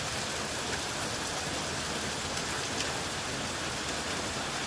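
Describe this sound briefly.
Heavy downpour, about an inch an hour, falling onto a flooded sandy yard: a steady, even hiss of rain pelting standing water.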